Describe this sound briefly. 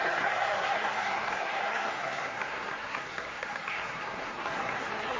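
Audience applauding.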